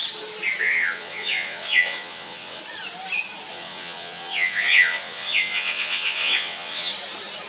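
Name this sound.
parakeet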